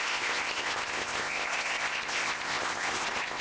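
Audience applauding: many hands clapping at a steady level.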